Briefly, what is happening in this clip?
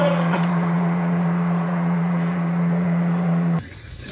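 Steady low hum under faint, distant conversation.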